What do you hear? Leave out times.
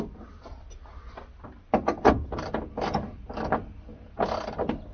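Socket ratchet clicking in quick runs as seat belt anchor bolts are wound down through the carpet into the floor, with short pauses between strokes.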